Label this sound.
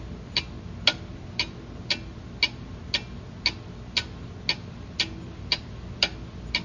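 ticking clockwork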